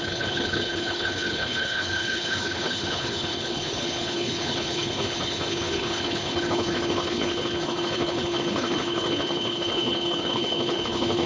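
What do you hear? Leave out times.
Wood being worked by hand in short, irregular rubbing strokes.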